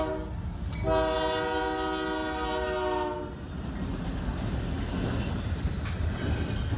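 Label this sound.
freight train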